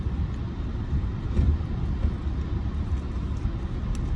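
Steady low rumble of a car cabin, with a few faint short clicks of a small dog licking from a paper cup and licking its lips.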